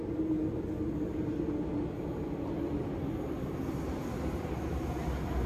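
Thomson-East Coast Line MRT train sound: a steady rumble with a hum that fades out over the first few seconds, then a low rumble swelling near the end.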